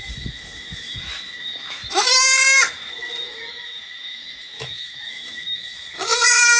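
A young Boer goat kid bleating twice, two short calls about four seconds apart.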